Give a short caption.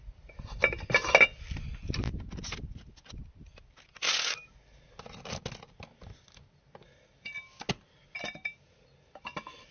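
Metal parts being handled, clinking and tapping against each other again and again, some knocks leaving short ringing tones.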